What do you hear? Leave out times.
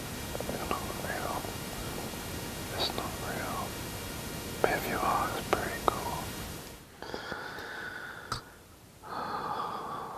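A man whispering quietly.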